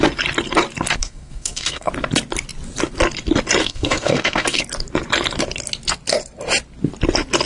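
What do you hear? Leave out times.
Close-miked chewing of enoki mushrooms in red chili sauce, with many small, irregular wet crunches and mouth sounds.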